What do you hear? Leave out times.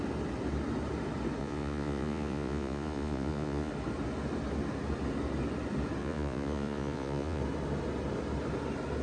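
1996 Bard 3-ton wall-mounted heat pump running steadily in cooling mode: a low compressor hum under the steady rush of the outdoor condenser fan.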